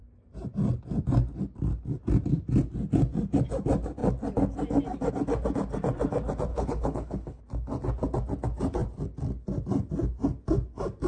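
A hand rapidly scratching and rubbing the side of a cardboard box, about five or six strokes a second, after a single knock at the start.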